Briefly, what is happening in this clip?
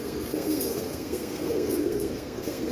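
A flock of domestic pigeons cooing continuously, many voices overlapping, with a few scattered light taps.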